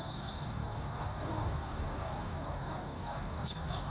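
Insects chirring: a steady high-pitched drone throughout, with a short pulsed trill near the start and a brief rapid clicking near the end, over a low rumble.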